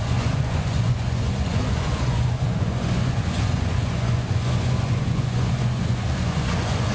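Several demolition derby cars' engines running together, a loud, steady low rumble.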